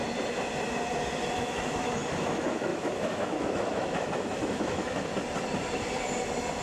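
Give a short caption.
Freight train of hooded steel-coil wagons rolling past at speed, with a continuous clatter of wheels over the rails.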